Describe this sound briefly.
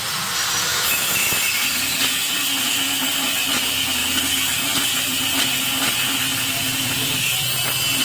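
LG front-loading washing machine running with water and suds in the drum, a steady drone.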